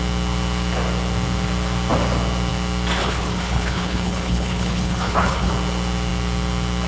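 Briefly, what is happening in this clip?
Steady electrical mains hum with a few faint scattered knocks.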